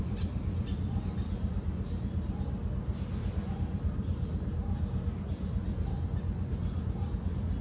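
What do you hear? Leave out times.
Insects chirping in an even, unbroken rhythm over a steady low rumble, with a few faint high whistles now and then.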